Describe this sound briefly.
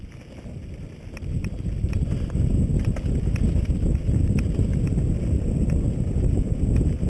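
Wind buffeting a helmet-mounted camera's microphone on a downhill mountain-bike descent, with the tyres running over dirt and sharp clicks and rattles from the bike.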